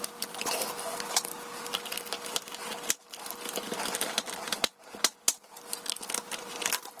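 Small precision screwdriver driving the screws back into the plastic case of a Yaesu MH-48 hand microphone: scraping and turning noises with many sharp clicks as the housing is handled, and a faint steady hum underneath.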